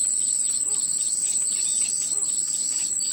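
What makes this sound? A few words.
insects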